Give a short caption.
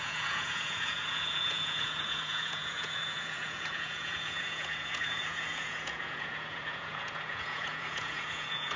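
Model container train running past on the layout: the wagons' wheels rattle and click over the rail joints and pointwork, with a steady high whine. It fades slowly as the train draws away.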